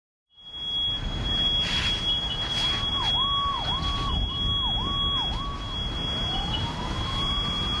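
Fire-scene soundscape: a steady high-pitched alarm tone sounds throughout over the low rumble of idling fire apparatus. A siren warbles five times about halfway through, then another siren winds up in a rising wail near the end.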